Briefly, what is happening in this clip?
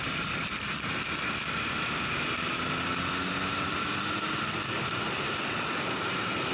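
Wind rushing over a motorcycle-mounted camera at road speed.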